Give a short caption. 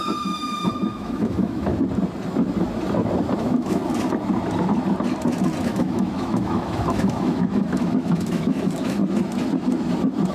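Narrow-gauge passenger carriage running along the track: a steady rumble with a constant rapid rattle and clatter of wheels on rails.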